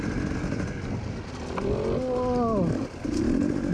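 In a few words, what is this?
motorcycle engine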